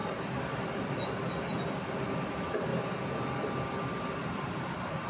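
Steady rumbling noise of commercial gas burners firing under large aluminium pots of boiling sugar syrup.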